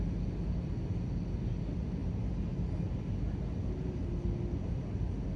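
Steady, deep airliner cabin noise: engine and airflow sound heard from inside the passenger cabin, with a faint hum running through the first half.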